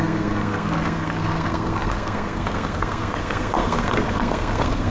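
A car rolling slowly over a gravel road, its tyres crunching and crackling on the loose stones, the crackle thickest about three and a half seconds in.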